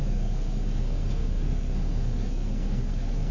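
Steady low rumble inside an air-conditioned sleeper bus on the move: engine and road noise through the cabin.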